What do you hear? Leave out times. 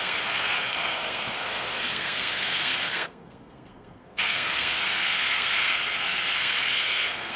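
Airbrush spraying white paint as a zenithal highlight layer: a steady hiss of air and paint.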